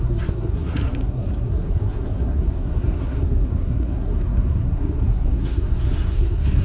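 Wind buffeting the microphone, a steady low rumble, over shallow river water at the shore; brief hissing splashes about half a second in and again near the end as the wet cast-net line is hauled in.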